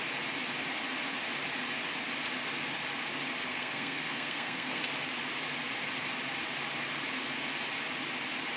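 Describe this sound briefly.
Torrential rain pouring down in a steady, dense hiss that never lets up, with a few sharp taps here and there.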